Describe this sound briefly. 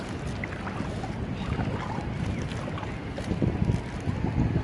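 Wind blowing on a phone's microphone over a steady noisy background, with uneven louder gusts and handling noise at times.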